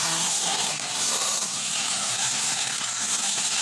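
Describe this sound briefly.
Several demolition derby cars' engines running and revving up and down together, in a dense, continuous din.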